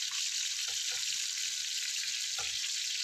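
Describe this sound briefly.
Chicken pieces frying in hot oil in a pan: a loud, steady sizzle, with scattered light clicks and knocks as metal tongs turn and lift the pieces.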